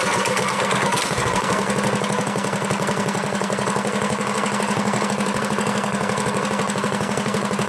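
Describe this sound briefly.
Small single-cylinder overhead-valve go-kart engine firing up and running steadily at an even idle through an open, heat-wrapped exhaust. This is its first run after reassembly with new rocker arms and a clear valve cover.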